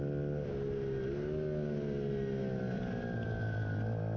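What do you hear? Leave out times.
Onboard sound of a junior supermoto motorcycle's engine at race pace, its pitch repeatedly climbing under acceleration and falling away when the rider slows for corners.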